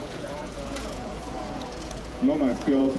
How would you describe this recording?
Great Artist in Gorlitzer Park, playinig a Bouzuki, Kalyuka, Jaw Harp, Microphone and Loop Station. Joining Mr. US aKa Mr. Youth. "What would you do if you were the Pope?"